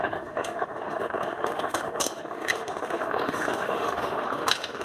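Thick chicken and creamed-corn sauce simmering in a wok: a steady crackle of bubbles with scattered sharp pops, one louder near the end.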